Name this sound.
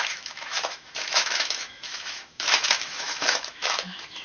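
baking paper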